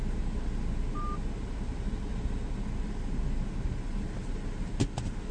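Steady low rumble of a Maruti Suzuki car idling, heard from inside its closed cabin. A short high beep comes about a second in, and a sharp click about five seconds in.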